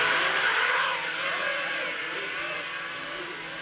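Small quadcopter drone taking off: a loud burst of propeller noise as the motors spin up, then a whine that wavers in pitch and slowly fades as it climbs away.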